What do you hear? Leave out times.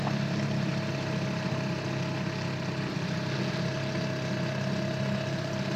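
Outboard motor of an inflatable boat running steadily under way.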